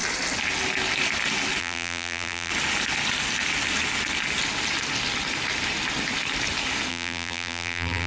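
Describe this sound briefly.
Hilsa fish steaks frying in a pan of oil and spiced sauce: a steady sizzle with frequent crackling pops.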